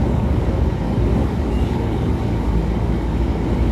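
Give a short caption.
SMRT C151 metro train running at speed, heard from inside the carriage: a steady rumble of wheels on rail and running gear.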